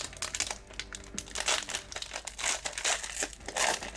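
Foil wrapper of a Contenders Draft football card pack being torn open and crinkled by hand, in a series of irregular crackles.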